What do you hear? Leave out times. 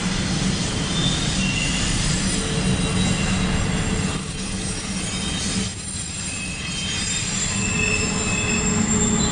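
A CSX intermodal freight train of empty well cars rolling by with a steady low rumble. Its wheels squeal in thin, high tones that come and go, shifting in pitch, heard from inside a car.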